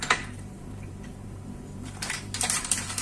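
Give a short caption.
A spoon scraping and clicking against a small bowl and a plastic piping bag rustling as melted chocolate is spooned into the bag: a few scattered soft clicks and crinkles over a low steady hum.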